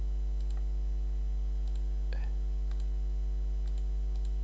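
Several soft computer-mouse button clicks, spaced irregularly, as lines are picked one by one in drawing software. A steady low electrical hum runs underneath.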